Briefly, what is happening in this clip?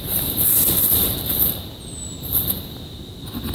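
Gerber Bear Grylls Ultimate Survival Knife blade shaving a stick of wood in short scraping strokes. A few separate strokes come first.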